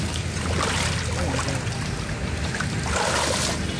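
Shallow muddy water sloshing and splashing as people wade and grope through it by hand, with a louder splash about three seconds in, over a steady low hum.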